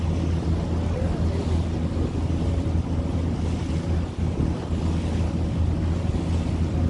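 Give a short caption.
Passenger ferry's engine droning steadily under way, with water rushing along the hull and wind buffeting the microphone.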